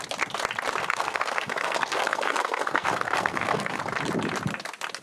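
A small crowd of a few dozen people applauding, the clapping dying away just before the end.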